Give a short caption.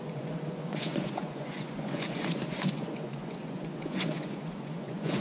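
Soft, irregular clicks from a Shimano Curado DC baitcasting reel and rod as a jerkbait is twitched and reeled in, over quiet outdoor background.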